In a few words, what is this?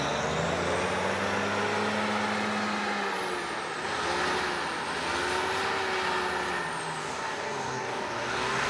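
wheel loader engine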